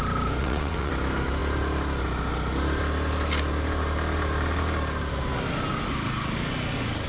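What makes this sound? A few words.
motorcycle engine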